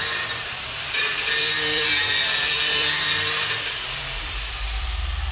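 A hand tool scraping at a workbench, a steady rasping sound loudest from about a half to three and a half seconds in, with a low hum coming in near the end.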